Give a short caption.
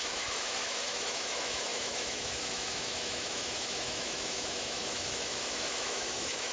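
High-velocity pet dryer running steadily, a motor hum under the rush of air, as its blast is worked through a Great Pyrenees' thick coat.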